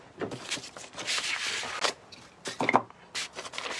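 A 16 x 24 in steel carpenter's square being set down and slid into place on a sheet of decoupage paper: a few light knocks, with a rustling scrape about a second in and another knock near three seconds.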